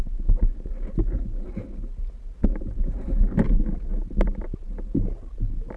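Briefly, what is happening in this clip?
Underwater sound through an action camera's housing: a muffled, continuous rumble and sloshing of water, broken by many knocks and clicks from handling the speargun and the speared fish.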